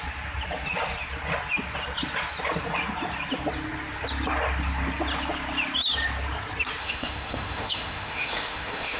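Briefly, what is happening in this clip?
Bantam and silkie chickens with their chicks: a steady scatter of short, high chick peeps and hens clucking.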